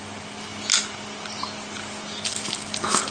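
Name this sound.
key fob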